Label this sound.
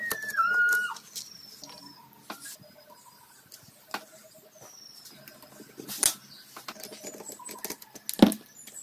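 birds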